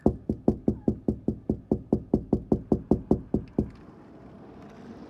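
Impact lawn sprinkler ticking, about five sharp clicks a second for some three and a half seconds, then giving way to a softer, steady hiss near the end.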